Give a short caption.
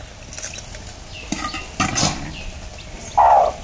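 Baby chicks peeping in short, high cheeps throughout.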